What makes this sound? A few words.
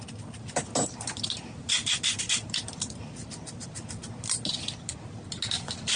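handling noise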